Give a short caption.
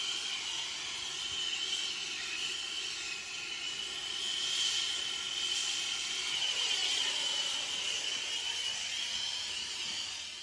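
Hand-held brazing torch burning steadily with a loud hiss and a steady high tone as its flame heats a copper refrigerant line-set joint.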